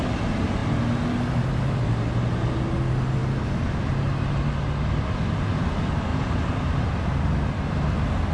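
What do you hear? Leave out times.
Road traffic: cars and SUVs driving past, a steady mix of engine hum and tyre noise with a low rumble.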